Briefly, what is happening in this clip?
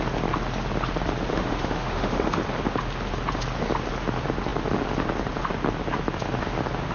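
Heavy rain falling steadily: a dense hiss of rain with many close raindrops ticking sharply through it.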